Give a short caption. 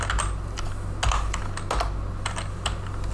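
Computer keyboard typing: scattered bursts of key clicks with pauses between them, over a low steady hum.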